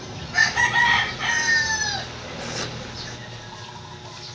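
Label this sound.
rooster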